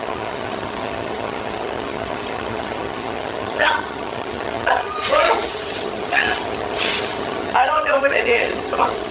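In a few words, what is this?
laughter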